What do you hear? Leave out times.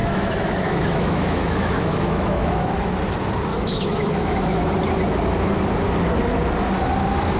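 Onboard sound of a rental kart lapping an indoor track: the kart's motor runs continuously, its pitch rising and falling with speed through the corners and straights. A few short sharp noises stand out.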